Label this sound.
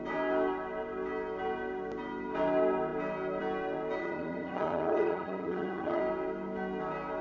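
church bell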